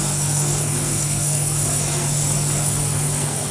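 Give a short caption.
Cold-room refrigeration system running with a steady hiss and a low hum. The installer puts the noise down to an oversized 3/8-inch liquid-line solenoid valve that is not shutting because the port is too big.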